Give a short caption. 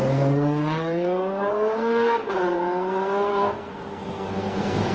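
Ferrari supercar engines at high revs: first hard acceleration, the engine pitch climbing and dropping back at each quick upshift.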